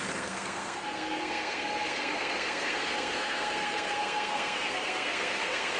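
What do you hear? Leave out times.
O-gauge model trains running on three-rail track: a steady metallic clatter of wheels and gear-driven motors.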